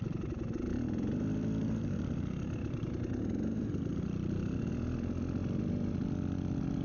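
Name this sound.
dirt bike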